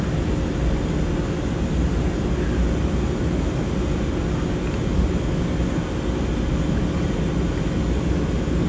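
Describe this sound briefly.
EMU900 electric multiple unit standing at the platform, its onboard equipment giving a steady low hum with a couple of faint constant tones.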